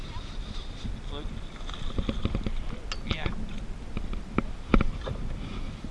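Clicks and knocks of rod, reel and gear in a canoe while an angler fights a hooked bass, with one loud thump about four and a half seconds in.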